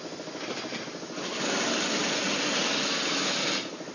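A loud, even hiss of pressurised gas with a faint high whistle starts about one and a half seconds in, lasts a little over two seconds and cuts off abruptly. Under it, a machine runs with a fast, steady pulsing.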